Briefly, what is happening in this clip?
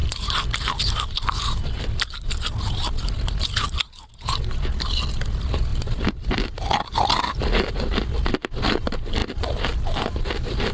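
Chunk of Chinese loess clay being bitten and chewed close to a clip-on microphone: dense crunching and gritty grinding.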